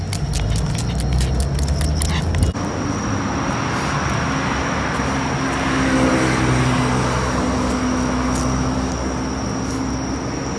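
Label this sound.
dog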